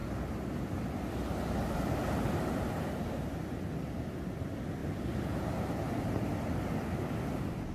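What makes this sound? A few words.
ocean surf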